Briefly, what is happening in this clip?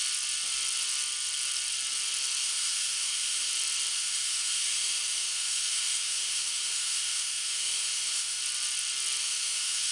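K'nex battery motor and plastic gear train running steadily, a continuous high-pitched whir as they drive the spinning chair swing ride.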